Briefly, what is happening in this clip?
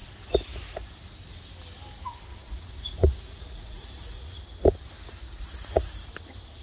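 Steady high-pitched insect drone in two even tones, with scattered soft clicks and taps.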